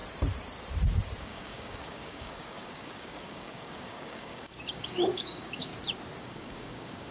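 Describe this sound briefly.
Meadow insects shrilling in a steady high-pitched chorus.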